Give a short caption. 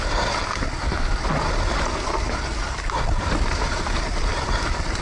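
Trek Slash 7 full-suspension mountain bike descending a steep dirt trail: knobbly tyres rolling over dirt and loose stones under a steady low rumble, with the frame rattling and scattered knocks as it hits rocks and roots.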